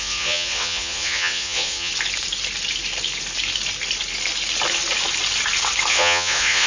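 Oil sizzling and crackling in a frying pan as a stuffed squid roll fries. About four and a half seconds in, a second stuffed squid roll is laid in the pan and the sizzle grows a little louder.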